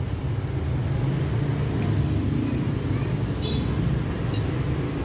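Steady low rumble of road traffic, with a few light clinks of a fork and spoon on a ceramic plate.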